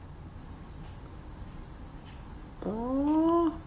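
A single drawn-out vocal call, rising in pitch and then holding, under a second long, about three seconds in, over a steady low hum.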